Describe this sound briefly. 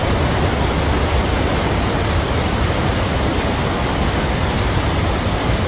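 Fast-flowing floodwater rushing over a kerb in a steady, even rush.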